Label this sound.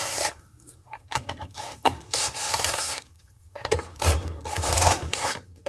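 impact driver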